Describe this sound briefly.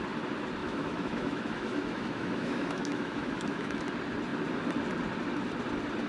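Steady background noise with a faint low hum, even throughout; no distinct handling sounds stand out.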